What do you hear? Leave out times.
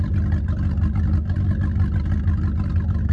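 Old car's engine running at a steady speed: a low, even engine note with no revving.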